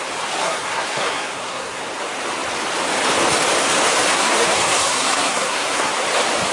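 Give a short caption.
Small waves washing steadily against the shore, with a little wind.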